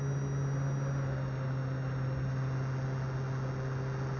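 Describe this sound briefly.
Radio-controlled Air Tractor model plane's motor and propeller, picked up by the onboard camera.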